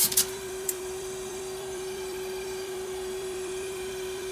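Smoke leak-test equipment running with a steady one-pitch hum, with a few short hisses in the first second as smoke is pushed through the wand into the plastic containment over the deck leak.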